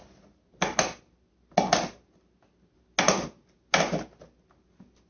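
Small hands slapping and clacking on a plastic baby activity table: four short clattering bursts at uneven gaps of roughly a second.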